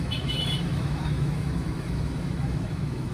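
Steady low rumble of road traffic, with a brief high-pitched tone about half a second in.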